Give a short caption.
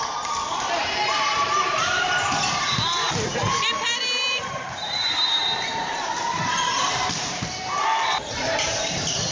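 Live volleyball play in a reverberant sports hall: players shouting and calling through the rallies, the ball struck with sharp knocks, and a few short shoe squeaks on the court floor.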